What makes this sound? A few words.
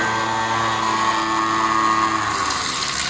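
electric motor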